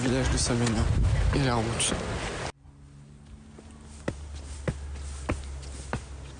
Sound effects > Human sounds and actions
Beach to road
Starting from the quiet, natural coastline of Saména, the soundscape is peaceful, with only waves and birds. As you walk inland through the village, the noise gradually increases. Near the main road, traffic sounds dominate, marking a clear shift from calm nature to urban activity.
Marseille, Sound-Urban-Nature, University